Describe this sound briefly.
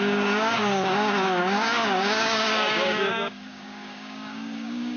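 Drift car engine revving up and down under hard driving.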